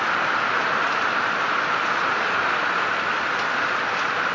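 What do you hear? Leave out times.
Heavy rain pouring steadily onto paving and trees, a dense, even hiss.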